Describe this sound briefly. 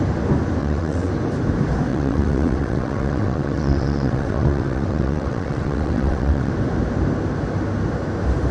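Hong Kong Light Rail Phase III light rail vehicle running along the track with a steady rumble of wheels and motors.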